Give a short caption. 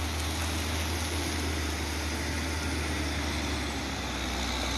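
Caterpillar 120K2 motor grader's diesel engine running steadily with a deep drone as its blade spreads and levels a granular sub-base gravel layer, with the gravel crunching and scraping under the blade and tyres.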